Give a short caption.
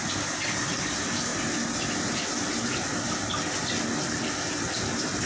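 Aquarium water bubbling and trickling steadily, with scattered faint small pops.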